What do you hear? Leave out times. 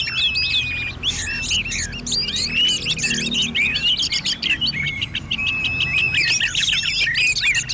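Several orange-headed thrushes singing at once: a loud, unbroken tangle of quick whistled and chattering phrases.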